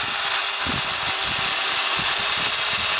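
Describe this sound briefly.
A 900-watt Fiolent angle grinder with a chainsaw attachment, its chain sawing through a thin tree trunk.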